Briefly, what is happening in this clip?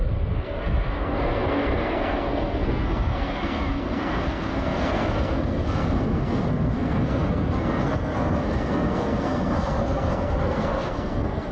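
Embraer 190 jet airliner on landing approach, its twin GE CF34-10E turbofans running with a steady rumble and a faint whine.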